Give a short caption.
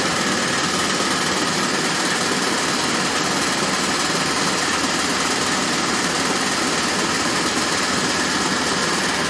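Vertical sump pump and its belt-driven electric motor running: a loud, steady machinery noise with a faint constant whine.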